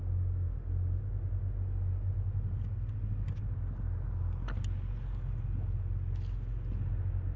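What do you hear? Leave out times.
Diesel engine of a feller buncher running steadily at a low, even rumble. Short crackles of dry leaves and twigs underfoot break in now and then.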